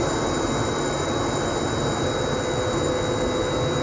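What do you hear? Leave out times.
Steady noise inside a Dassault/Dornier Alpha Jet cockpit in flight: its Larzac turbofan engines and the rushing airflow, with a steady high whine.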